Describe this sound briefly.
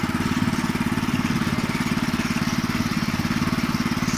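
Veles walk-behind tractor's small air-cooled single-cylinder petrol engine running at a steady speed while the tractor travels along a dirt track pulling its trailer.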